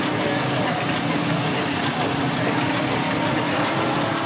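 1924 Burrell 8 hp steam traction engine standing in steam, giving off a steady hiss with a low, even tone beneath it.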